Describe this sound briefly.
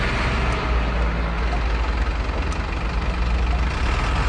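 Heavy truck engine sound, running steadily, with horn toots.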